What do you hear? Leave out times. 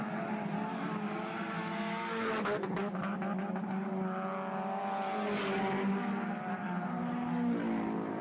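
Several dirt-track race cars running laps, their engines a loud, continuous drone whose pitch rises and falls as they go through the turns and down the straights.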